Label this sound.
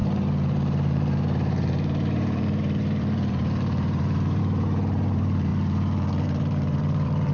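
racing engine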